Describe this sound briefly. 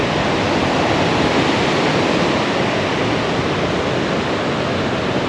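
Steady rush of flowing stream water, an even noise with no breaks.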